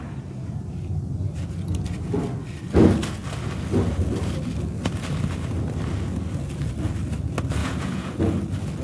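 Hands crumbling dry, grainy red dirt: a steady crunch and crackle of soil clumps breaking apart and grit pouring through the fingers, with a louder thump about two and a half seconds in.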